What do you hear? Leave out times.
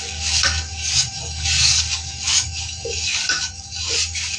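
A hand mixing maize flour with hot water in a stainless steel plate: fingers scraping and squishing the wet flour against the metal, with a few light knocks on the plate.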